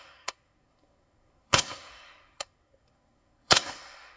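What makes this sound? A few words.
suppressed gunshot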